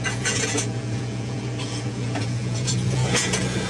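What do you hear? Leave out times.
New Holland T7040 tractor engine running steadily at a crawl, with irregular metallic clanks and rattles from the rear hose reel frame as it pays out the umbilical slurry pipe.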